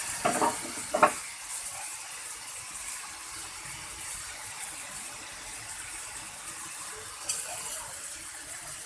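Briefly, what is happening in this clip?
Marinated chicken pieces sizzling in oil on a hot tawa over high heat, the sizzle swelling each time another piece is laid down.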